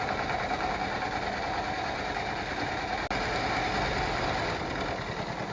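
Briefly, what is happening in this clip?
Milling machine end mill taking a side cut along a metal block: a steady cutting and grinding noise over the running spindle.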